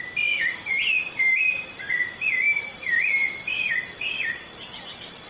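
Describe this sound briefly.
Birds singing: a warbling phrase of short notes repeated several times.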